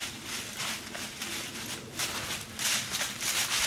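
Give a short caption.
A walking draft-cross horse's hooves crunching and rustling through dry fallen leaves.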